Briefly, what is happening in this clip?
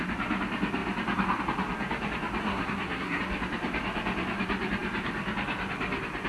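Two Victorian Railways steam locomotives, R class R711 and K class K183, double-heading a train: the exhaust of both engines working under heavy steam, heard from a distance as a steady rush of noise.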